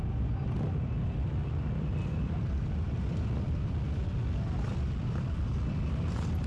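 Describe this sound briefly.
Loud, steady low rumble of a motor vehicle or road traffic.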